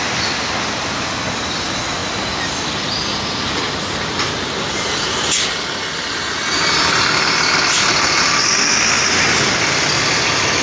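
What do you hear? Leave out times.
City buses and street traffic passing close by, engines running.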